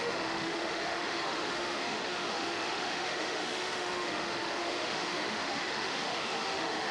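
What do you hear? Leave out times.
Motorcycle and car engines running hard at high revs as they circle the steep wooden wall of a well-of-death drum. The noise is loud and unbroken throughout.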